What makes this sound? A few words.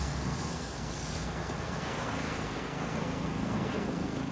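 truck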